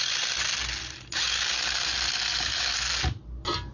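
Small geared DC motors of a home-made toy car whirring, in one run of about a second and a longer run of about two seconds, then cutting off suddenly with a click.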